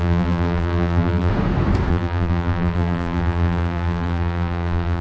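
Steady tyre and road noise inside the cabin of a KG Mobility Torres EVX electric SUV cruising at about 100–110 km/h on its stock all-season on-road tyres. There is no engine sound, only a dense low road roar with a thinner hiss above it.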